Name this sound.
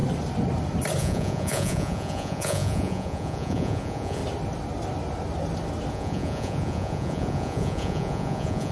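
construction site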